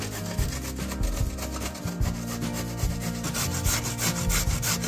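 A carrot being grated on a stainless-steel box grater: quick, evenly repeated rasping strokes as the carrot is rubbed up and down the blades.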